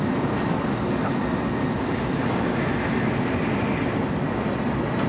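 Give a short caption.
Steady running noise inside an N700 series Shinkansen car at speed, with a faint high whine.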